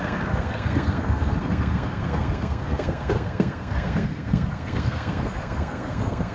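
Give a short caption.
Diesel-hauled heritage passenger train heard from a carriage window.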